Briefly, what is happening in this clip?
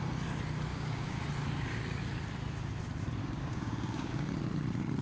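Motorcycle running on the road.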